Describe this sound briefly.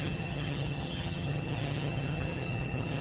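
Class 20 diesel locomotive's English Electric eight-cylinder engine working hard under power as it hauls a train past, a steady high whistle over the rumble.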